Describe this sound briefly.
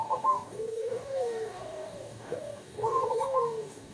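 A black 'cemani' zebra dove (perkutut) singing in the deep 'ulem' style.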